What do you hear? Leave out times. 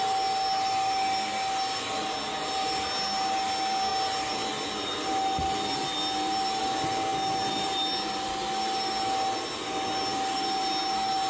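Cordless stick vacuum running on carpet: a steady motor whine over the rush of air through the powered floor head.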